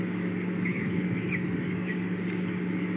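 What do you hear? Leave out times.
Small birds chirping a few times, with two short rising whistles, over a steady low hum.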